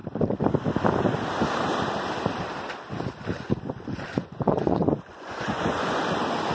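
Wind gusting across a phone's microphone, with small waves washing onto a sandy beach. The rush rises and falls unevenly, dropping away briefly about three and a half seconds in and again about five and a half seconds in.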